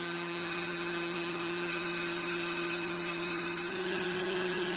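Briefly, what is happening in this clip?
Metal lathe running at a steady speed, spinning an engine crankshaft, with a constant motor hum. The sound shifts abruptly a few times without stopping.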